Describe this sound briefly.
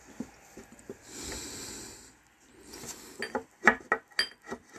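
Gold metal perfume caps and glass perfume bottles being handled and set down on a table.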